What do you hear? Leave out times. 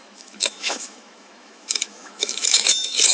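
Handling noise picked up by a rifle scope's built-in microphone.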